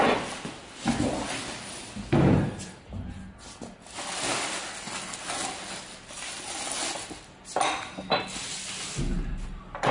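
Unboxing handling noise: a cardboard box scraping off a folding aluminium-framed utility cart, then plastic wrap rustling and crinkling as it is pulled off. Several sharp knocks come from the cart frame being handled and set upright.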